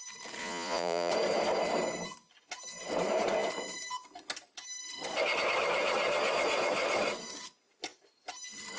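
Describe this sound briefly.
Old sliding-spindle bench lathe running while its tool bit cuts a screw thread into water-soaked, frozen Meranti wood.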